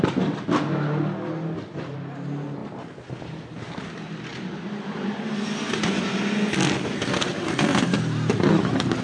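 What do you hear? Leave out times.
Subaru Impreza 555 Group A rally car's 2.0-litre turbocharged boxer engine revving hard up and down through gear changes, with many sharp anti-lag backfires popping and banging.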